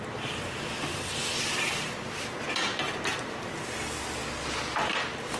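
Plastic lens cover and foam board panel sliding along the channel of a metal poster frame: a faint rubbing scrape, with a sharp click about three seconds in and a couple more clicks near the end.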